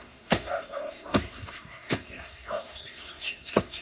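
A spade chopping into soil and bamboo roots while a bamboo clump is dug out: about four sharp strikes, roughly a second apart.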